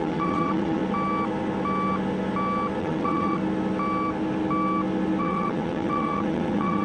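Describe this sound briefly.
Heavy wrecker's diesel engine running steadily under load while its winch pulls a stuck cotton baler out of the mud, with a backup alarm beeping in a steady repeating pattern.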